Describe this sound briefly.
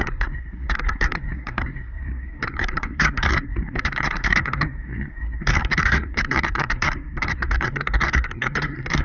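Scott Genius 40 full-suspension mountain bike riding fast over a bumpy, muddy dirt trail, heard from a camera mounted on the bike.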